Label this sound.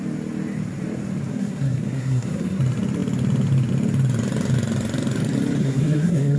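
motorcycle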